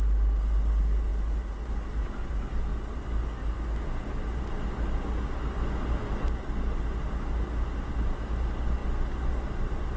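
A moving car heard from inside the cabin: a steady low rumble of engine and road noise.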